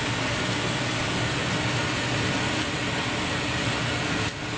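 Steady rushing noise with a low hum from the kitchen stove, with the burner or hood running while oil heats on a high flame.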